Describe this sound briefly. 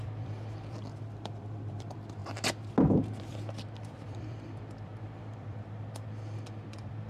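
Scraping, rubbing and clicking of Armaflex closed-cell foam pipe insulation being handled and pressed around a copper refrigerant line.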